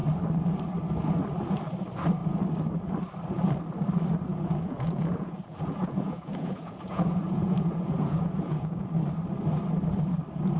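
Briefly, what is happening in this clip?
Wind rushing over and buffeting the microphone of a camera mounted on a moving road bike, a loud, steady, blustery rumble.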